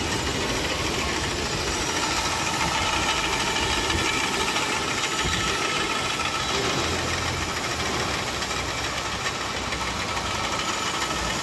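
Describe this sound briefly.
Small textile braiding machine running steadily: a continuous mechanical whir from its motor and spinning central spindle.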